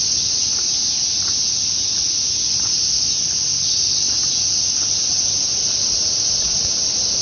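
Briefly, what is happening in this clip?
Cicadas droning in a loud, steady, high-pitched chorus.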